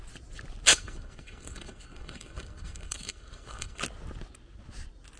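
Walking through grass with leafy branches brushing and crackling against the camera, giving several short rustling bursts. One sharp snap about half a second in is the loudest sound.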